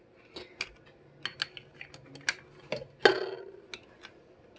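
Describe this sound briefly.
Plastic serving tongs clicking and clattering against a stainless slow-cooker insert and a plate, in a run of sharp irregular clicks.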